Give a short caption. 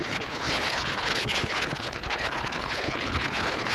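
Wind rushing over the microphone of a phone held at the window of a moving car, with the car's road noise underneath; the hiss swells and eases but never stops.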